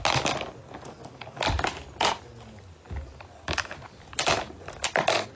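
A purple plastic container with pretend muffins in it being flipped and handled close to the microphone, giving an irregular run of crinkling rustles, knocks and clatters.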